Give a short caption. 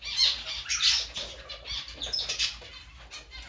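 Zebra finches calling and chattering almost without pause.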